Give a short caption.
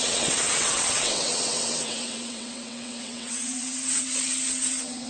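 Hoover Constellation 867A canister vacuum running.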